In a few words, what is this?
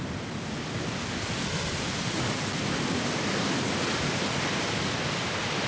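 wind and sea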